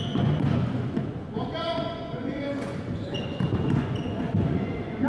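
Live gym sound: a basketball bouncing on a hardwood court, with short sneaker squeaks and players calling out to each other.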